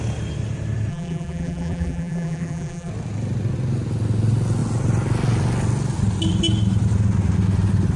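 Roadside traffic: a steady low engine drone, growing louder over the last few seconds as a small motorcycle approaches and passes close by. A brief high chirp sounds about six seconds in.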